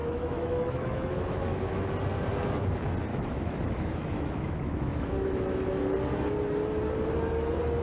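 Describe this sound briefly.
Sportsman stock car racing engine at full race pace, heard onboard.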